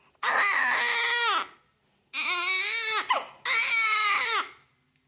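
Newborn baby crying: four wails of about a second each, each rising and then falling in pitch, with short pauses between them.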